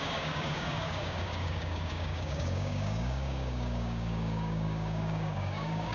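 Ford Escort rally car's engine running at low revs, then revving up as it pulls away about two seconds in. The engine holds a higher note and drops back near the end.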